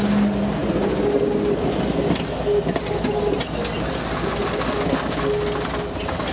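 Norfolk & Western 611 steam locomotive and its tender rolling slowly along the museum track under tow, a steady rumble of wheels on rail with clicks over the rail joints and several short squealing tones from wheels and running gear.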